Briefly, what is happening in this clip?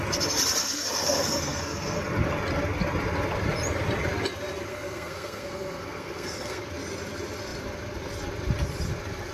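Metal lathe running with a steady mechanical hum while a cutting tool turns brass parts.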